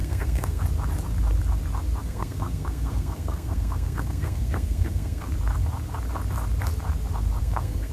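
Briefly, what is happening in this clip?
Two rabbits gnawing and chewing a raw carrot: a rapid, steady run of crisp crunches, picked up close by a small microphone beside them.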